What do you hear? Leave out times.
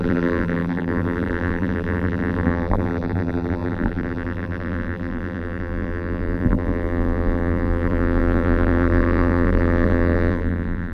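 Dirt bike engine on a Timbersled snow-bike conversion running under load across snow, its pitch rising and falling with the throttle.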